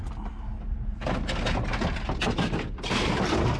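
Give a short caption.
Scrap plastic and metal pieces clattering, knocking and scraping as they are shifted around by hand in a pickup truck bed: an irregular run of rattles and bumps.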